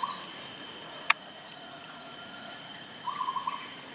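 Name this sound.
dove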